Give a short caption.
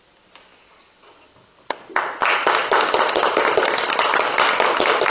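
Audience applauding.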